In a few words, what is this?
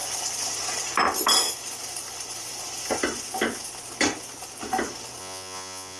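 egg frying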